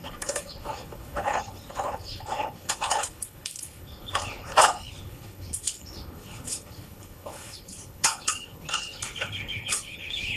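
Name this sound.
hand tools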